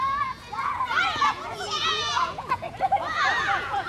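A group of children shouting and calling out over one another, with high-pitched cries, while they run about in a team ball game.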